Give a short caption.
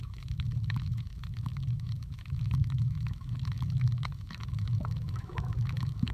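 Underwater sound picked up by a camera in a waterproof housing while snorkeling: a steady, muffled low rumble of moving water with faint scattered clicks. A few dull thumps come through.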